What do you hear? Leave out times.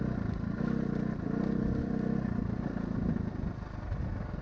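Vehicle engine running steadily while driving an off-road trail.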